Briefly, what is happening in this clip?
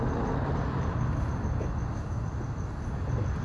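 Evening outdoor ambience: crickets chirping steadily over a low traffic rumble.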